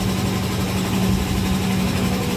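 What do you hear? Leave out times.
A machine running steadily, a constant low hum with no change in speed.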